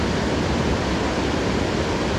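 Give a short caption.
Steady rushing of a mountain trout stream running high and swollen after days of rain.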